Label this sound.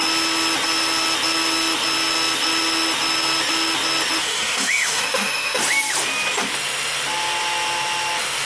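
3D printer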